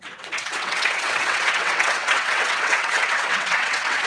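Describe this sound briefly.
A large seated audience applauding steadily.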